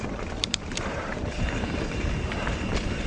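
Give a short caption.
Mountain bike ridden over a rocky dirt trail.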